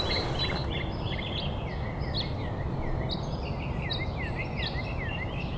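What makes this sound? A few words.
birds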